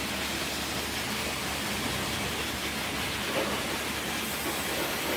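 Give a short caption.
Vertical band saw running and ripping wooden planks: a steady hiss of the blade through the wood over the low hum of the motor.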